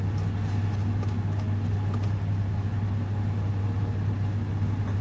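A steady low hum that does not change, with a few faint clicks.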